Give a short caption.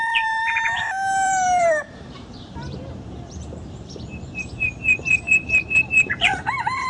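Roosters crowing, about six crows one after another with short pauses between. Each crow is a broken run of notes ending in a longer held note.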